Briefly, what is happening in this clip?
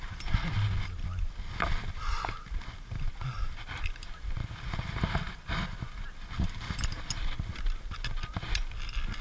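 Body-worn action camera rubbing and knocking against a climbing harness and straps, with wind rumble on the microphone and scattered clicks and rattles of harness gear as the wearer moves through a ropes course.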